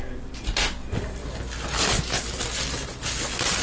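Plastic shrink-wrap being torn and crinkled off a sealed trading-card hobby box, in a few short, faint rips.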